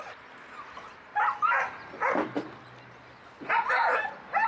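A young German Shepherd puppy barking at an agitating helper: about six short, high-pitched barks in three clusters, the loudest pair near the end.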